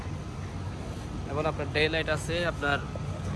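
A voice speaking for about a second and a half in the middle, over a steady low rumble.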